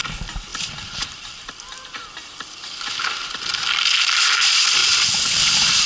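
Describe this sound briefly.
Wakeboard skimming across river water.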